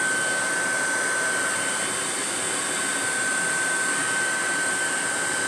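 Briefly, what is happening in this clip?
Handheld hair dryer running steadily on a blast of air, with a steady high whine over the rush of air.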